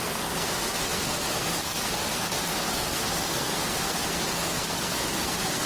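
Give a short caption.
Steady, even hiss with a low constant hum under it; no distinct chewing or crunching sounds stand out above it.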